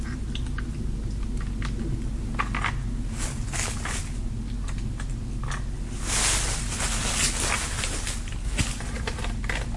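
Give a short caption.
Footsteps crunching through dry fallen leaves in a few separate spells, with rustling and handling noises in between, over a steady low rumble.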